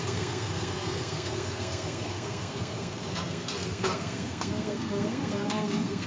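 Potato pieces frying in hot oil in a pot, a steady sizzle, with a few sharp clicks a little past halfway.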